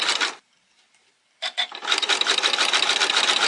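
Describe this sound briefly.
Sewing machine running steadily, zigzag-stitching wire onto the edge of a bonnet brim.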